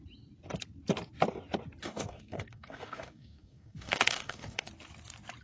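Wet nylon gill net being hauled into a boat by hand with fish caught in it: short bursts of dripping, rustling and slapping, the loudest about three and a half seconds in.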